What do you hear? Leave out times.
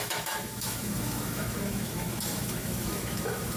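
Meat sizzling on a flat-top griddle over a steady low hum.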